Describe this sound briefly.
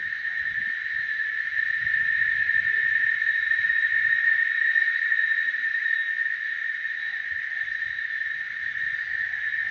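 Cicadas singing in chorus.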